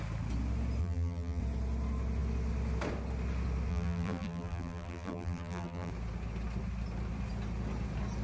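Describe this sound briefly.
Diesel engines of heavy earthmoving machines, a dump truck and a Komatsu D31P bulldozer, running hard at work.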